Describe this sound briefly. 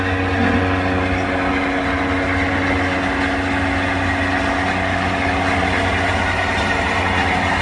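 LNER A4 steam locomotive No. 60009 'Union of South Africa' approaching with its train.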